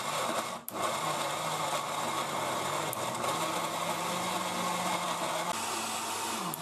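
SilverCrest countertop blender running, its blades churning chunks of raw tomato into a purée, with a steady motor hum under the grinding. The sound dips briefly about half a second in.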